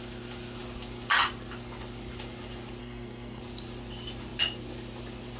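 A metal spoon clinks sharply twice against cookware, about three seconds apart, over the steady hum of a range hood fan.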